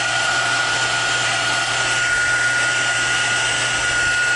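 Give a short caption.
Craft heat tool blowing steadily with a thin steady tone, heat-setting embossing powder on stamped cardstock as the powder melts.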